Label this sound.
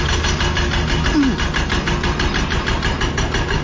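bulldozer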